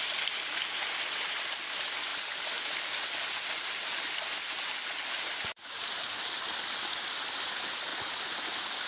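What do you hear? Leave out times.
Small waterfall spilling over rock ledges and splashing onto the stones below: a steady rushing hiss of falling water.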